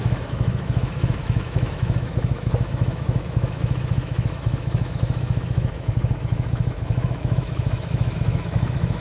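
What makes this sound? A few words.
motorcycle engine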